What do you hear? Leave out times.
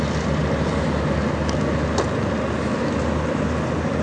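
Diesel engines of Peterbilt semi trucks running as the trucks move slowly.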